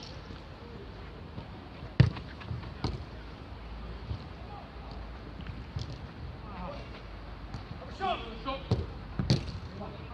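A football being kicked during a five-a-side game: several sharp thuds of boot on ball, the loudest about one and a half seconds in and two more near the end, with players calling out just before the last ones.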